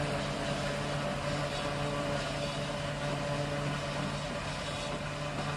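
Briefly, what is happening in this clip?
90 hp Sonalika tractor engine running steadily under load, powering a two-row DEP Celikel silage harvester as it cuts and chops the crop and blows it out of the spout.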